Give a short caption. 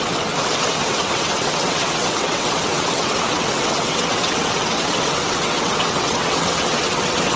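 Steady rain falling, a dense even hiss of countless small drop ticks with no lulls or gusts.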